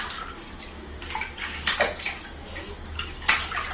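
Water splashing in a small plastic baby bath as a baby slaps the surface with her hands, in irregular bursts of splashes.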